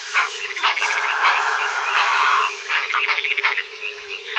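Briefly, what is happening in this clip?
Frogs croaking in a night chorus at a pond: a dense run of quick clicking croaks over a steady low drone.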